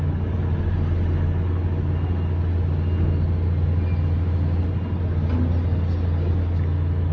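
A steady low mechanical hum, like an engine running at constant speed, that does not change.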